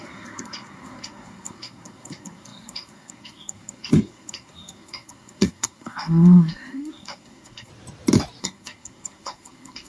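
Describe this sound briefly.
Scattered light clicks and taps of a utility knife blade and hands working on the small plastic parts of a Polaroid SX-70 camera.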